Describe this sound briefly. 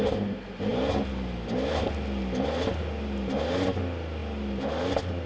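Pickup truck engines heard from the exhaust at ground level, one truck after the other. The first is blipped in a run of quick revs.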